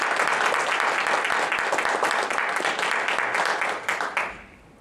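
A room of people applauding, the clapping dying away about four and a half seconds in.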